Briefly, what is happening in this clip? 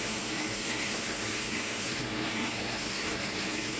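WashTec SoftCare 2 Pro rollover car-wash dryer, its blower fans running with a loud, steady rush of air as the gantry passes over the car.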